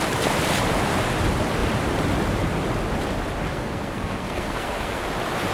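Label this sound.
wind and waves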